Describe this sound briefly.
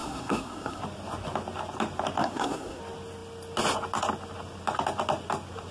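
Irregular small clicks and taps of hands and a screwdriver working on the plastic underside of a Toshiba Portégé R700 laptop, undoing screws and setting them in a magnetic tray.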